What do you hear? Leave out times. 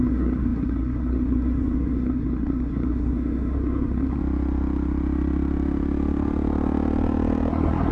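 Suzuki DR-Z400SM's single-cylinder four-stroke engine running under way.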